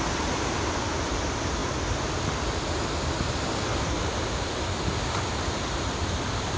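Rushing water of a rain-swollen waterfall pouring over its drop: a steady, powerful rush.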